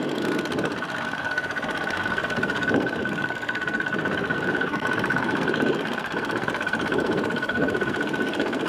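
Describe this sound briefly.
Two-wheel walking tractor's single-cylinder diesel engine running steadily under load as the cage wheels work through a flooded paddy.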